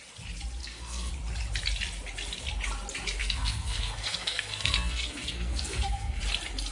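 Water splashing and pattering on wet concrete as children's slippers slap through puddles, under a surging low rumble of wind on the microphone.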